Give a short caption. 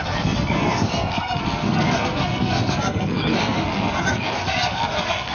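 A large flock of flamingos calling together.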